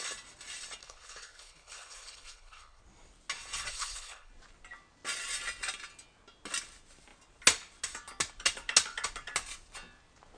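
A metal spade scraping and scooping into gravel and dirt in repeated strokes, followed by a run of sharp clinks as the blade strikes stones, starting about seven seconds in.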